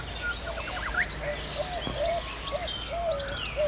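Birds calling in the background: a short, bending whistled note repeated about twice a second, with higher chirps and quick trills from other birds over it.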